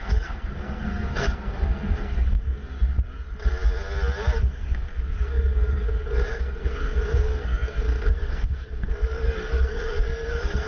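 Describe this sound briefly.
65cc two-stroke dirt bike engine revving up and down continuously while riding a bumpy woods trail, with frequent clattering knocks and a heavy low rumble on the helmet-mounted microphone.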